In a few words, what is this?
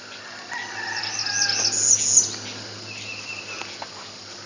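rooster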